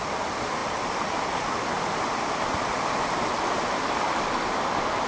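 Steady rush of a stream flowing over rocks, slowly getting a little louder.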